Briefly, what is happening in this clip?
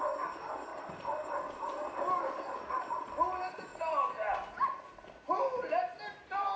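A voice making wordless or unclear sounds.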